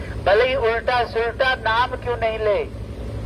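Speech in a continuous flow, over a steady low hum.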